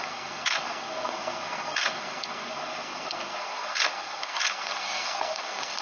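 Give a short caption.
Four short, sharp clicks over a steady hum, with scattered faint ticks between them.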